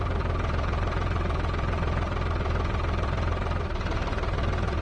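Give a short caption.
Ford 3000 tractor's three-cylinder engine running steadily as the tractor is driven, a loud, even rumble.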